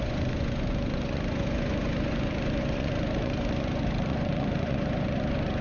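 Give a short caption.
Motorboat engine running steadily at an even pitch, with a constant rushing noise over it.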